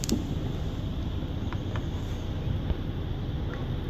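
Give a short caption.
Steady low background hum with a few faint clicks, from the HP EliteBook 8540W laptop being handled as its lid is opened and it is switched on.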